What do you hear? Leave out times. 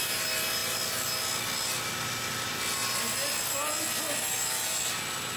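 Table saw running with a steady motor hum.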